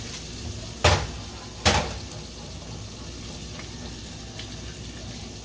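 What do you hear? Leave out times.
Vegan sausages and king oyster mushrooms sizzling in a hot cast iron pan, with a few knocks and clatters of the lid and utensils as food is tipped in and stirred.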